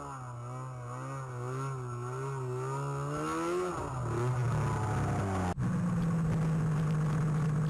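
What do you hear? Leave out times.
Snowmobile engines. First a sled's engine rises and falls in pitch as it is ridden.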